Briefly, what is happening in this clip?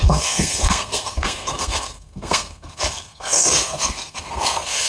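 Scattered soft thumps and light clicks of people moving about and handling things.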